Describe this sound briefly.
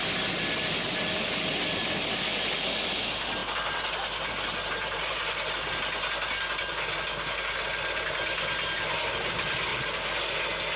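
Mount Washington Cog Railway steam rack locomotive venting steam with a loud, steady hiss.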